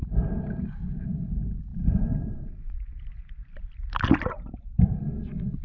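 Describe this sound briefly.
Water sloshing and gurgling around the camera over a steady low rumble, with a few louder rushing swishes.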